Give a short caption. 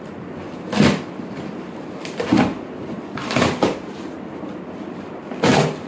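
Cardboard box being cut open with scissors and torn apart by hand.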